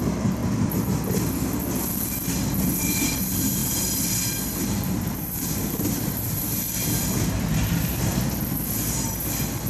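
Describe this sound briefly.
Norfolk Southern diesel locomotive running past and moving away with a steady rumble.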